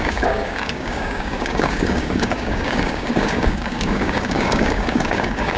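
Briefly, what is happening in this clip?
Enduro mountain bike riding fast down a dirt singletrack: tyres rolling over dirt and roots.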